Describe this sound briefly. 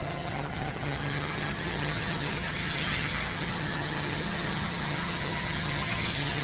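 Go-kart driven at speed around an indoor track, heard from on board: a steady loud motor and rumble, with a wavering whine that rises and falls several times through the corners.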